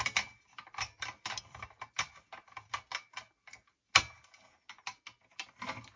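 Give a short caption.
Hand-cranked stainless steel pasta machine being turned to roll a sheet of polymer clay through on its thinnest setting.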